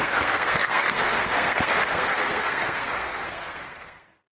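Audience applauding, a dense patter of many hands clapping, fading out about four seconds in.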